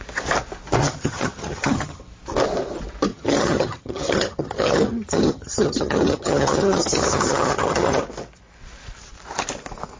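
Paper and card stock rustling and crinkling close to the microphone as a glued paper journal pocket is handled, with many light clicks and taps. The rustling is densest through the middle and drops away shortly before the end.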